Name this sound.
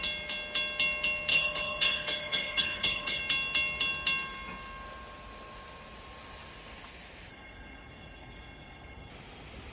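crossing bell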